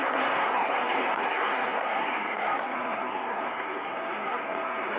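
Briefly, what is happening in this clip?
Steady roadside traffic noise.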